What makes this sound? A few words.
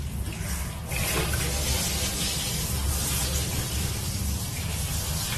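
hose sprayer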